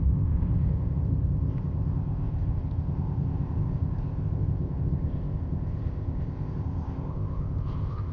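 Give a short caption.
Steady low rumble of a car driving at highway speed, about 105 km/h, heard from inside the cabin: tyre, road and engine noise.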